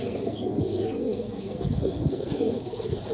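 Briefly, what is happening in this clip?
Domestic pigeons cooing continuously, many birds at once.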